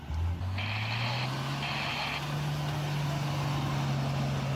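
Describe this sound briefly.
Mercedes-Benz Unimog truck's diesel engine working hard as the truck drives through mud and climbs a steep bank: a steady engine drone.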